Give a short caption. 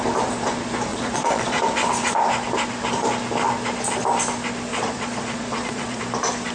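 Rottweiler panting with its mouth open, a quick, rhythmic run of short breaths.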